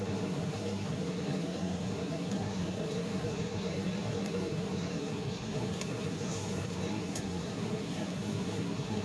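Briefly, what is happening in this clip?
Cabin noise of an Embraer E-175 airliner taxiing at low power, heard from a window seat over the wing: its turbofan engines and cabin air make a steady hum with a few held tones.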